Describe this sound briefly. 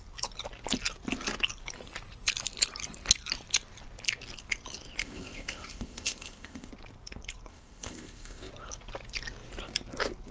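Close-up eating sounds from sea snails in sauce: chewing and an irregular run of many small, sharp clicks as the shelled snails are handled and eaten.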